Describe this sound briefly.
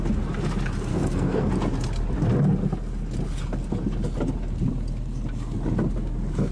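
Škoda Felicia driving over rough, overgrown ground, heard from inside the cabin: the engine runs steadily under frequent knocks and rattles.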